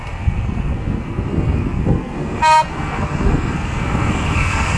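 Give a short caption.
An InterCity 125 High Speed Train with Class 43 diesel power cars approaches and passes at speed.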